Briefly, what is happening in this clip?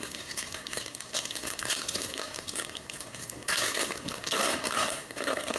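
Foil wrappers of Diamond Kings baseball card packs crinkling and tearing as the packs are ripped open and the cards handled, in several irregular bursts of crackling.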